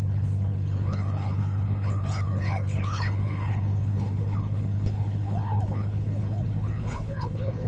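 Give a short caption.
Farm tractor engine running at a steady speed while towing a hay wagon: a constant low drone, with children's voices over it.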